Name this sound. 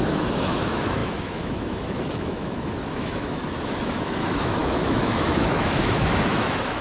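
surf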